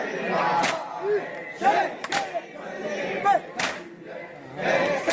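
A group of mourners performing matam, beating their chests with their hands in unison, the slaps landing together about every one and a half seconds. Between the strikes a crowd of men chant and call out.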